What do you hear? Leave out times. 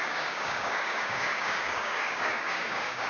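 Audience applauding.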